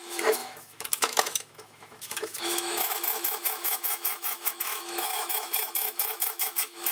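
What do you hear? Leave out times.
A gouge cutting a spinning wood blank on a lathe: a fast, rhythmic chatter of wood being cut away, over a steady hum.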